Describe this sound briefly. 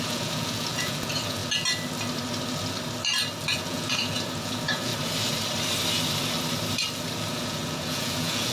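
Ground spice paste (bumbu) frying in hot oil in a wok.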